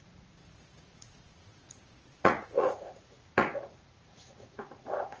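Paracord and a metal snap hook being handled while a knot is tied. There are two sharp clicks about two and three seconds in, each with a short rustle after it, then softer rubbing of the cord near the end.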